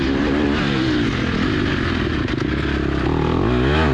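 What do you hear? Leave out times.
KTM SX-F four-stroke single-cylinder motocross engine, heard up close on board, revving hard and backing off again and again.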